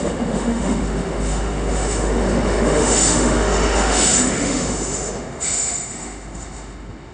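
High Speed Train with a Class 43 diesel power car at the rear, passing through a station. The rumble of the coaches builds to its loudest about two to four seconds in as the rear power car goes by, then fades as the train draws away.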